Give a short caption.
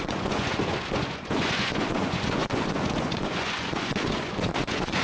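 Consumer fireworks finale.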